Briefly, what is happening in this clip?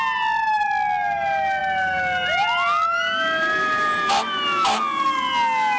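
Fire truck siren wailing up and down over and over.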